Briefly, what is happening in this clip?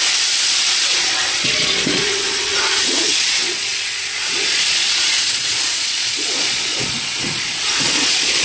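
Compressed air hissing from a Quik-Shot inversion unit as it blows a cured-in-place liner into a drain pipe.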